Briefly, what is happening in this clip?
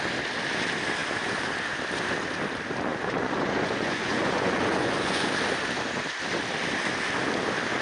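Small waves washing and splashing against boulders at the water's edge in irregular surges, with wind buffeting the microphone.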